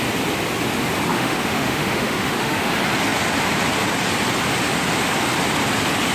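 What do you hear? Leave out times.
The Rappahannock River in flood, churning brown whitewater rushing through rapids over rocks in a steady, loud rush.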